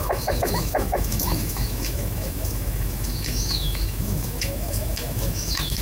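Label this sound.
spurfowl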